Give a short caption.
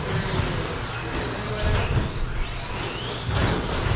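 Electric RC short-course trucks racing on an indoor carpet track: their motors whine, rising and falling in pitch as they speed up and slow down. There are a few sharp knocks along the way.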